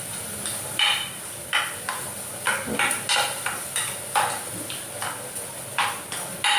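A steel spoon stirring carrots in a stainless steel pan, knocking and scraping against the pan about a dozen times at uneven intervals, over a faint sizzle of the carrots frying.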